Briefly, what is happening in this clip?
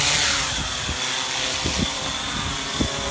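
Yuneec Q500 quadcopter's four rotors whining steadily as it lifts off and climbs. Strong gusty wind buffets the microphone in an uneven low rumble.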